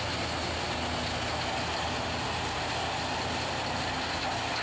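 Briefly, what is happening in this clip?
Mobile trommel gold wash plant running: a steady, loud din of heavy machinery with no pauses.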